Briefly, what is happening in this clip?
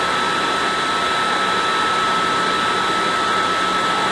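Steady whooshing noise of a running fan, with a thin high steady whistle over it.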